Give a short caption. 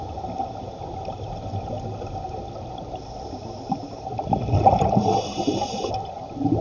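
Underwater recording of scuba divers breathing through their regulators.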